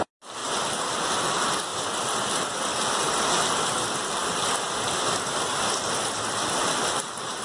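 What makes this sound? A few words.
rain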